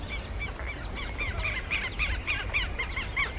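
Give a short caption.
Purple gallinule calling.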